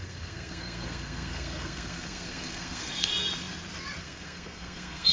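Steady low background rumble, like distant road traffic, with a couple of short faint sounds and a sharp click just before the end.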